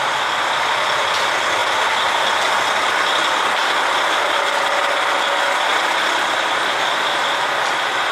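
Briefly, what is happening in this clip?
JR Hokkaido KiHa 40 and KiHa 150 diesel railcars standing at a platform with their engines idling: a steady, loud mechanical hum and rush.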